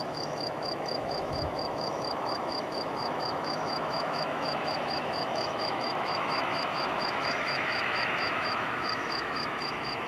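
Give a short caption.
Distant jet engine noise from a Boeing 737-300's CFM56 turbofans at taxi power, a steady rush that slowly grows louder as the airliner turns on the runway.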